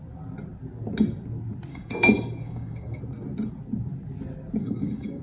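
Light metallic clicks and clinks from a small Allen wrench, button head screw and nylock nut handled on a metal clamp plate, a few scattered ticks with the loudest a little before the middle.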